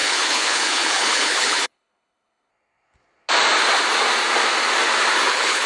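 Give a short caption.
Steady rushing noise of a motor yacht running at speed on open sea: wind and churning wake water.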